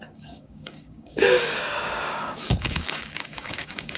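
Clear plastic packaging crinkling and rustling as a hand rummages through it, with a dull thump about two and a half seconds in. Just before, a short breathy sigh.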